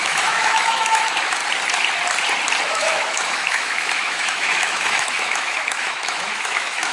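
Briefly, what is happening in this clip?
Audience applauding steadily, dense clapping with a few voices among it.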